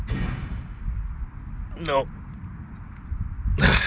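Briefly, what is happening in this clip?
A man's heavy breaths and exhales of effort, several in a row, as he strains on a wrench against a rusted, seized bolt that will not turn.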